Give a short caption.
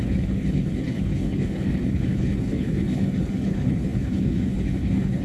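Steady jet airliner cabin noise on approach: the engines and the rush of air over the fuselage, heard from inside the cabin, with a constant low hum under an even roar.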